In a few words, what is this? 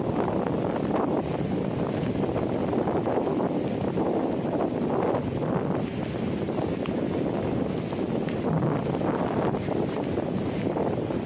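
wind and surf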